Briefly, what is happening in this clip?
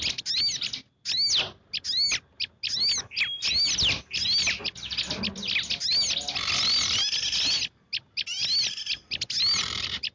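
Bird-lure recording of several small songbirds' calls mixed and overlapping, played as bait to draw small birds.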